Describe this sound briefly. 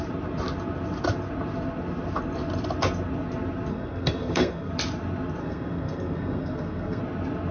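Kitchen scissors snipping through the top of a paper carton of chopped tomatoes, with a few sharp clicks.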